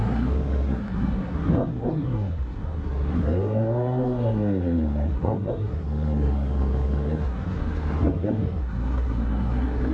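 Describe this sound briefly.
Kawasaki Z900's inline-four engine, with a newly fitted aftermarket exhaust, idling and revving up and down in slow traffic. The revs rise and fall several times.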